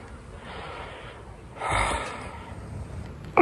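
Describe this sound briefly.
A man breathing as he dozes off.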